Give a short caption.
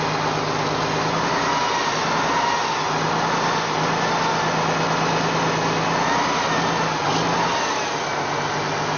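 Diesel engine of an 8x8 off-road trial truck working under load at crawling speed, its revs rising and falling as the truck climbs through deep ruts.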